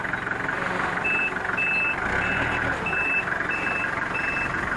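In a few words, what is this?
forklift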